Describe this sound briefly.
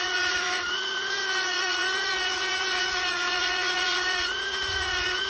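Handheld rotary tool running at high speed, a small spherical burr grinding into pine wood, giving a steady high whine.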